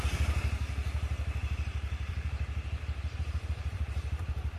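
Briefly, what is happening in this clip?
Motorcycle engine running close by, with a fast, even low pulsing.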